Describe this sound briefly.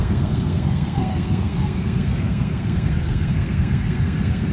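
Wind buffeting the microphone: a steady, uneven low rumble with no other clear sound over it.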